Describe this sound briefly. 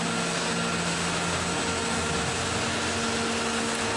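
Robotic bottle palletising line running.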